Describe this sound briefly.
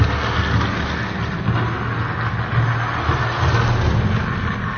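Toy train from a Ben 10 Protector of Earth track set running along its plastic track: a steady mechanical whir over an uneven low rumble.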